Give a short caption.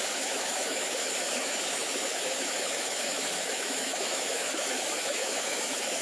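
Small rocky forest stream running over stones into a pool: a steady, even rush of water.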